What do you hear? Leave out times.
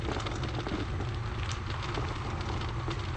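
Wind buffeting the microphone of a camera on a moving bicycle: a steady low rumble mixed with tyre and path noise.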